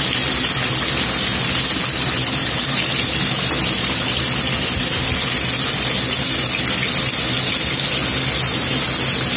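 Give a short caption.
Wet-battered chicken tenders deep-frying in hot oil in a cast-iron pot.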